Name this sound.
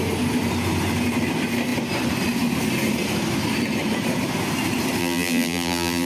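passenger train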